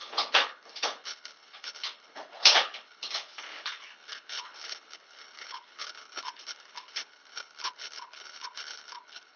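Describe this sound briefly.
Clicks and knocks from a metal wall panel's door being opened, handled and shut on a cell phone.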